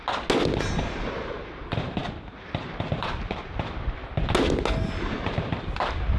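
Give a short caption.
Rifle shots at an outdoor range.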